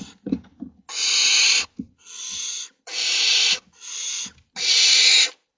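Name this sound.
barn owl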